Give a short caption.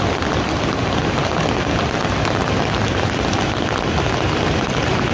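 Steady rain falling on an umbrella overhead: an even hiss dotted with many sharp taps of single drops, recorded binaurally.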